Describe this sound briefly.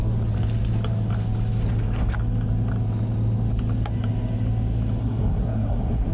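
Case excavator's diesel engine running steadily under digging load, with scattered clanks and scrapes from the bucket working in dirt.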